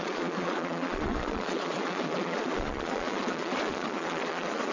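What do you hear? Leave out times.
Steady, even rush of a shallow freestone stream running over riffles.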